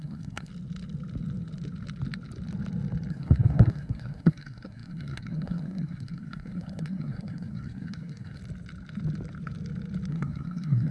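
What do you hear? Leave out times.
Water moving around a submerged microphone, heard muffled: a steady low rumble with irregular knocks and gurgling swells.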